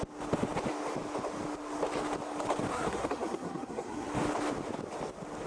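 JR East 185 series electric train running, heard on board: a steady rushing rumble with irregular clicks and rattles, and a steady hum that cuts off about four and a half seconds in.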